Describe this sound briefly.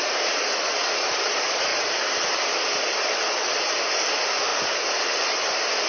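Steady hiss of a garden sprinkler spraying water.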